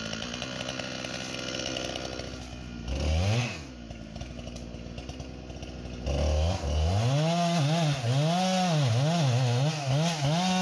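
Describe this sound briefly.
Ported Husqvarna 395XP chainsaw cutting into the base of a big tree trunk, its engine pitch dipping and recovering again and again under load.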